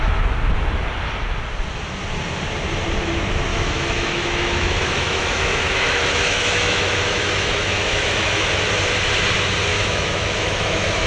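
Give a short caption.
Airbus A350-900's Rolls-Royce Trent XWB turbofans running at low taxi power as the airliner rolls past: a steady jet rumble and hiss with a faint wavering tone.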